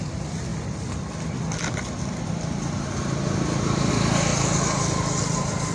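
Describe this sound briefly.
Steady outdoor rumble with a motor vehicle passing.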